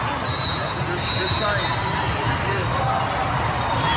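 Echoing ambience of a big indoor volleyball hall: background crowd chatter with balls bouncing and thudding on the courts.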